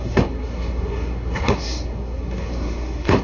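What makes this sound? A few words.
mixing bowl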